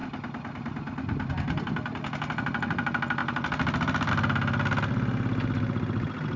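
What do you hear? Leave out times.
Kubota walking tractor's single-cylinder diesel engine chugging with rapid firing pulses, hitched to a trailer loaded with rice sacks.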